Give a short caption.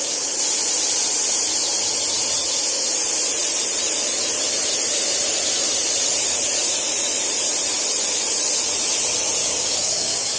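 Compressed-air top-load spray gun hissing steadily as it sprays diluted paint.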